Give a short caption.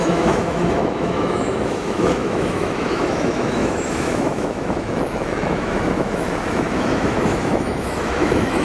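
Hong Kong double-decker tram running along street track, heard from inside the upper deck: a steady rumble and rattle of the car and its wheels on the rails.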